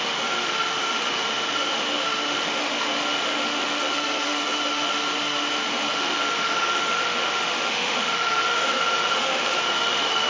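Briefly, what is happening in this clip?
PVC foam board extrusion line running.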